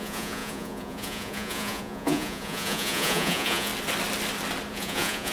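Crinkling and rustling of a black plastic bag holding printed circuit boards as it is handled and lifted out of a cardboard box, with a light knock about two seconds in.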